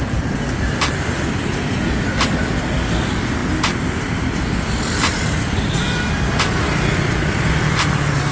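City road traffic: a steady low rumble of motor vehicles going by, with a faint sharp tick repeating about every one and a half seconds.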